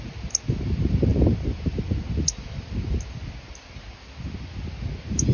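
Outdoor wind buffeting the microphone in uneven low gusts, with short, sharp, high bird chip notes every second or two.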